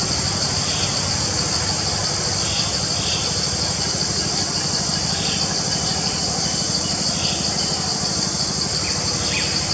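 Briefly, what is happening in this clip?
Forest ambience: a steady high-pitched insect drone over a low hum.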